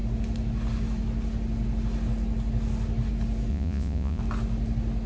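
A steady low mechanical hum: one constant drone over a deep rumble that holds an even level throughout.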